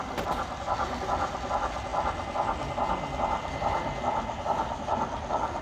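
Sound decoder of a model NSW 30 class steam locomotive playing a steady, even steam chuff, about two to three beats a second.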